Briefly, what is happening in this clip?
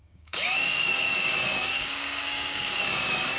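Cordless drill running into plywood in bursts.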